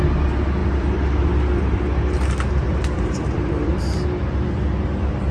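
Steady low rumble of outdoor background noise, with a couple of faint clicks about two and a half seconds in.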